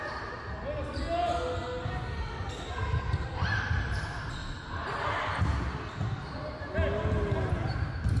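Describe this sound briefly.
A basketball bouncing repeatedly on a hardwood gym floor during live play, with voices in the large gym hall.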